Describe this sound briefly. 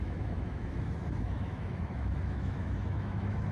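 Steady low rumble of a freight train moving away down the line.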